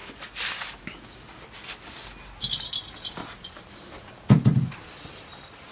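Light rustling and patter of a small puppy moving on a cloth backdrop. About halfway through, a plastic cage ball is moved and jingles for about a second, and a little later comes a dull thump, the loudest sound.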